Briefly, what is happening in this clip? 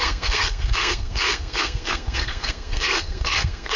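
A knife scraping and cutting the peel off raw cassava roots, in short rasping strokes.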